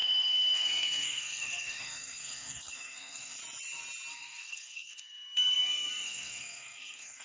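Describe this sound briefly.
Angle grinder with a thin cut-off disc cutting through rusted steel on a pressed-steel toy truck body.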